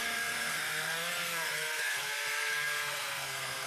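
Ruris 5200 two-stroke chainsaw engine running steadily, its pitch dipping briefly about one and a half seconds in and again near the end.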